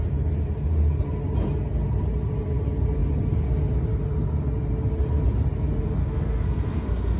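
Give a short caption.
City tram running along its rails.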